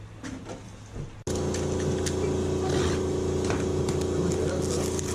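Light handling clicks, then about a second and a half in a loud, steady engine-like drone begins abruptly and holds, with clicks and rustles of handling the plastic-wrapped power-supply box over it.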